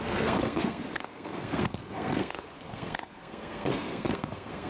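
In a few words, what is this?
fireworks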